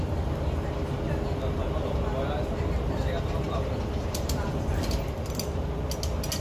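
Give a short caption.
Cabin sound of a 2002 Jelcz 120M/3 city bus underway.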